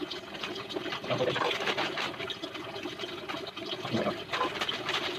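A plastic courier mailer bag being slit with a box cutter and pulled open by hand: irregular crinkling and rustling of the plastic with scattered small clicks. The loudest rustle comes a second or two in, and the crinkling grows busier near the end.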